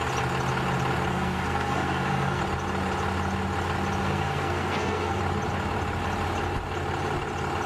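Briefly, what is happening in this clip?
An engine idling steadily.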